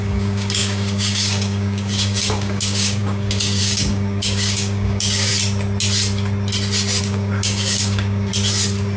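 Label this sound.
vegetable peeler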